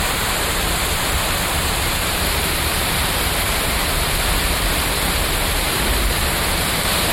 Zhonghe St., Shulin Dist., New Taipei City - Beside streams
Beside streams, Traffic Sound, Traveling by train
Sony PCM D50+ Soundman OKM II